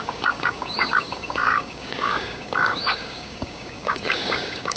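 Mallard drake giving a few soft, short calls while dabbling in shallow water, with scattered small clicks and splashes. Two thin, high chirps sound in the background, about a second in and again about three seconds in.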